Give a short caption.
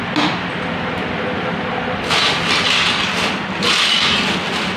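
Plastic Lego bricks being handled.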